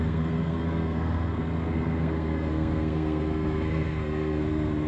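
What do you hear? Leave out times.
Engine of a Polaris RZR side-by-side running steadily while riding.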